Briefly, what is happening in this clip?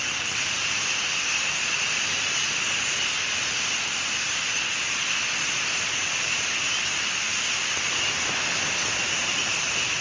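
A huge flock of starlings chattering together as one dense, steady din.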